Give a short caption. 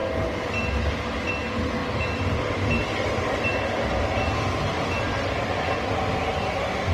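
O scale model trains running on the layout: a steady rumble of wheels and motors on the track.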